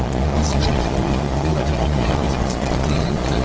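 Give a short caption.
Steady in-cab road and engine noise of a vehicle driving at motorway speed.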